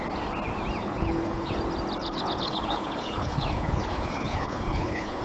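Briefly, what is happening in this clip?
Great tit nestlings in the nest cavity giving short high cheeping calls in scattered bursts.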